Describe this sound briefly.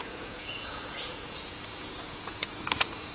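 A faint, steady high-pitched whine.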